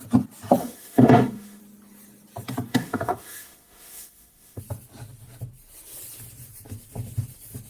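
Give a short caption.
Electric drill mounted in a homemade drill-press stand spins up with a steady whine.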